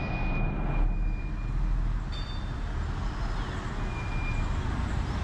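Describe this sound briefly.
Scania coach driving with a steady engine rumble and road noise.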